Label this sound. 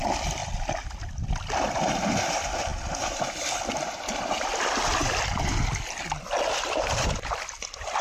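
water splashing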